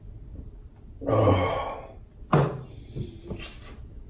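A loud breathy exhale after a long drink, then a single sharp thunk about two and a half seconds in as a drinking bottle is set down on a stone worktop, ringing briefly.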